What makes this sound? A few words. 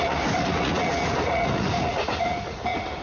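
train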